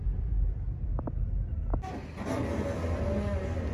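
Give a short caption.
Low, steady rumble of a pickup truck heard from inside the cab.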